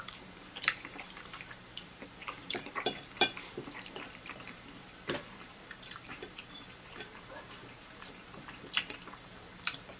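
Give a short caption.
Close-up chewing and wet mouth sounds of someone eating cheesy Hamburger Helper pasta.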